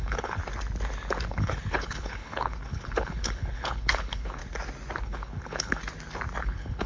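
Footsteps crunching on a gravel driveway at a steady walking pace.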